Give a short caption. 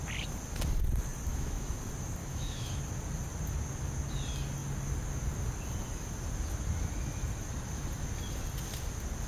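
Steady high-pitched insect chorus.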